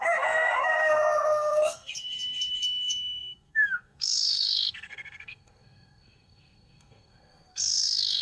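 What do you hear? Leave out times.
Caged ioras, a female sirtu with a male cipoh, calling.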